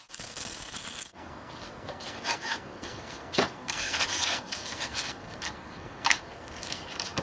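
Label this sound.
sanding block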